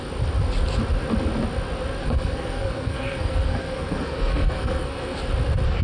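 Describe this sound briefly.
Honey bees buzzing steadily around an open hive box, over a low rumble of handling.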